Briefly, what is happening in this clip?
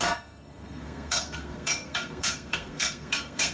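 Sledgehammer and hand hammer blows on red-hot steel on an anvil: a striker and a smith forging a hammer head, driving a drift through its eye.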